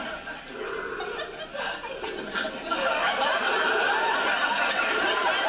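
Sitcom studio audience laughing at length, easing off about half a second in and swelling again from about two and a half seconds in.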